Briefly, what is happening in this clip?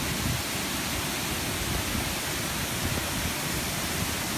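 Waterfall pouring into its rocky plunge pool: a steady, unbroken rush of falling water.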